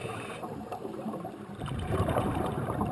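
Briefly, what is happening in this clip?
Scuba regulator exhalations underwater.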